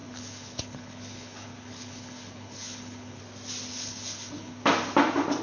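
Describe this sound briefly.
A steady low hum under scattered light clicks, knocks and clatter from hand work on a wall-mounted appliance being serviced.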